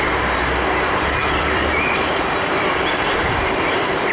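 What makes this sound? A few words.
diesel railcar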